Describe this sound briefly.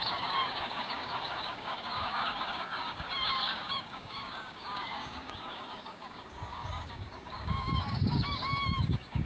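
A flock of geese honking: many short calls overlapping one another.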